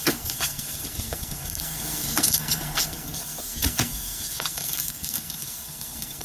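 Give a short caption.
Chef's knife tapping and knocking on a plastic cutting board while garlic cloves are trimmed and cut: scattered sharp taps at an uneven pace, some in quick pairs or clusters.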